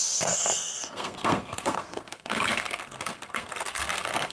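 Funko Pop packaging being handled and opened: a clear plastic insert crinkling and cardboard rustling, with many small clicks and rustles, and a brief steady hiss in the first second.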